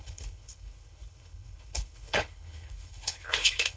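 A few faint clicks and short handling rustles over a low steady hum: small parts and wiring being handled at the workbench during an LED light test.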